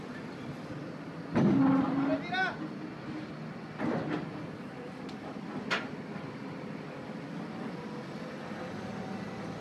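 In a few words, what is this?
machinery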